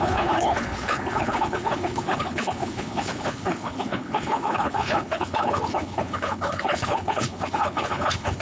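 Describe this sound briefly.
A flock of silkie chickens clucking and chirping continuously.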